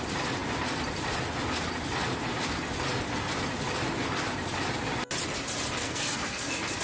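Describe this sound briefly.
Leavers lace machine running with a loud, fast rhythmic mechanical clatter.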